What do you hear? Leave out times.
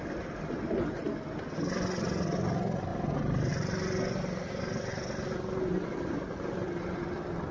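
Go-kart engine running steadily while the kart is driven along the road, its pitch wavering a little with the throttle.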